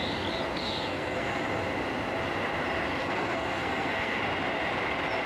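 Seibu 6000 series electric commuter train approaching slowly over station points: a steady rumble of wheels on rail, with a high tone that grows stronger toward the end.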